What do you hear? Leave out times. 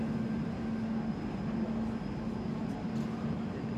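Steady hum and rumble of a train standing at a station platform, with one low droning tone throughout.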